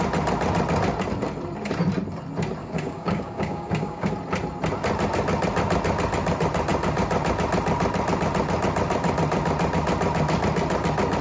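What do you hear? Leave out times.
ES3 computerized embroidery machine stitching a design, its needle running in a fast, steady chatter.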